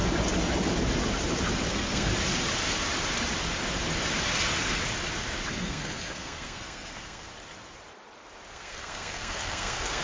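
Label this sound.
thunderstorm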